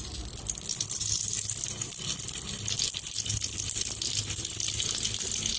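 White refined oil sizzling on a hot tawa as it is poured around a puffed cheese paratha. The hiss starts a fraction of half a second in and keeps going, full of small crackling pops.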